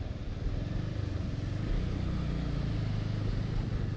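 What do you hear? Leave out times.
Motorcycle engine running as the bike rides a rough gravel track.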